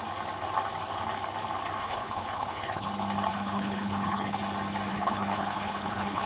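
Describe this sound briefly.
Bosch Maxx 5 front-loading washing machine running mid-cycle.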